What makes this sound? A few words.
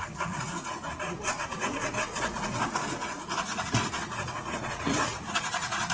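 paintbrush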